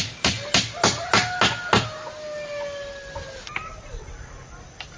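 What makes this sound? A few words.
hammer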